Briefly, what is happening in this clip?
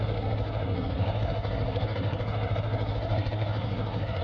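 Small compact tractor's engine running steadily under load as it pulls a ridging implement through the soil, its note unchanging.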